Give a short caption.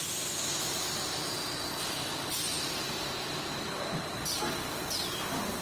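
JWZ-BM 12D blow molding machine running with a steady hum and a faint high whine.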